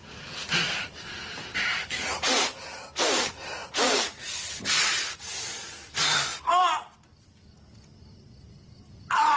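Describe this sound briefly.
A man breathing hard in quick gasps, some of them voiced as groans.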